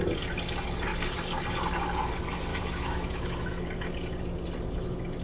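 Water trickling and dripping as it is poured into a Brita filter pitcher, faint, easing off about halfway through.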